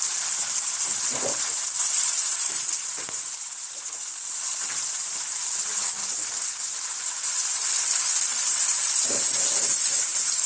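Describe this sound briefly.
Chicken and diced carrots frying in a wok: a steady sizzle, with a few faint knocks.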